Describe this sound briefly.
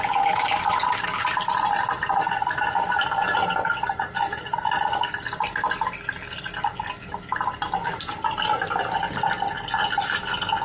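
Bathroom sink faucet turned on, tap water running into the basin and splashing over hands being rinsed under the stream.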